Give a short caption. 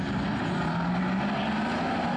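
A pack of pro stock race cars' engines running hard together, the engine note rising as the cars accelerate through the turn.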